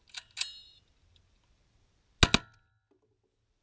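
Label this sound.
rifle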